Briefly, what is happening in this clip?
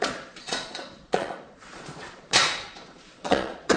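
Irregular knocks, thuds and rustling as a deflated inflatable pontoon is handled and worked onto a water bike's metal struts.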